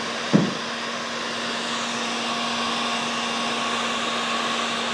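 Makita heat gun blowing steadily with a low hum, drying a freshly glued decorative moulding on a mirror. A brief thump about half a second in.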